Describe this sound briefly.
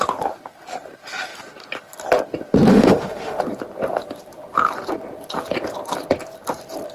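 Close-miked biting and chewing of a lump of chalk: repeated crisp crunches and crumbling.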